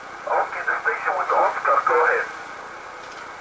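Single-sideband voice from a Yaesu FT-1000MP Mark V transceiver's speaker on 10 metres: a distant station talks for about two seconds, thin and narrow, over a steady band hiss that carries on after the voice stops.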